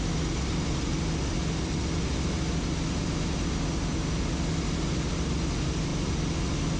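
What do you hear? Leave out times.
Helicopter in flight: the steady, unchanging drone of its engine and rotor.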